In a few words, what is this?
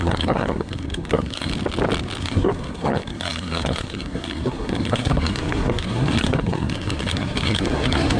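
wind noise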